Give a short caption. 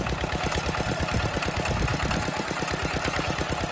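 Kubota two-wheel walking tractor's single-cylinder diesel engine running steadily under load while pulling a plough through wet paddy soil, with a rapid, even diesel beat.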